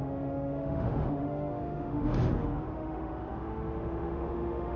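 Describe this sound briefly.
BMW M3 E46's inline-six running hard at track pace. Its pitch climbs slowly under acceleration and drops sharply several times as revs fall.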